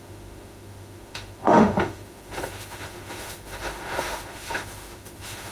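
A single sharp clack about one and a half seconds in as a ceramic cup is put down, with a smaller knock right after, then faint, uneven scraping of a spoon mixing curd cheese in a plastic bowl.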